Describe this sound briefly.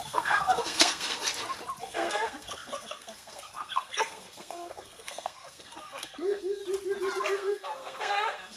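A flock of domestic chickens clucking and calling as they crowd around for feed, many short overlapping calls.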